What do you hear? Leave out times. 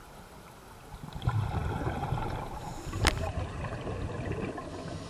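Scuba diver exhaling through a regulator underwater.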